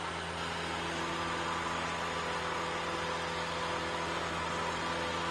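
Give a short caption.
Cessna 172's piston engine and propeller running at a steady pitch in flight, heard inside the cabin as an even drone with airflow hiss.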